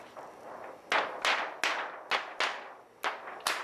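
Seven sharp snaps at uneven spacing, each dying away quickly: a printed DTF transfer film sheet being flicked and snapped by hand to shake off loose adhesive powder before curing.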